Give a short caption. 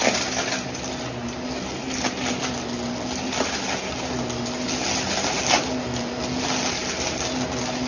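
Shark upright vacuum running over carpet, its motor humming steadily while small hard debris rattles and clinks up into the nozzle and hose.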